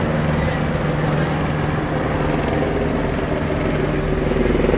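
A motor engine runs steadily over the wash of surf, and a second, higher engine note grows louder near the end.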